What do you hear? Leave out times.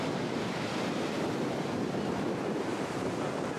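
Heavy storm surf breaking and churning against a sea wall, with wind buffeting the microphone.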